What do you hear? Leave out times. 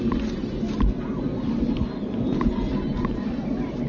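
Rural outdoor ambience: a steady low rumble with scattered short clicks and a few faint bird chirps.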